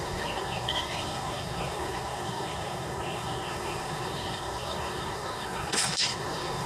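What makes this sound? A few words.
air rifle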